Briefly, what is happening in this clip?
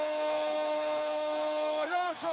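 Spanish-language football commentator's drawn-out goal cry.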